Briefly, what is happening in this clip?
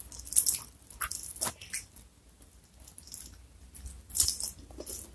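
Close-miked eating: a person chewing and crunching sambal-covered fried chicken and tearing it apart with the fingers, with many short, irregular crunches and wet clicks.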